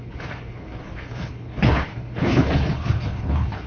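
Irregular thumps and rustling as a person settles into a padded gaming chair, the strongest knock about two seconds in, over a steady low hum.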